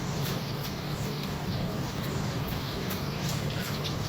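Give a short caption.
Outdoor garden ambience: birds chirping faintly over a steady low background rumble.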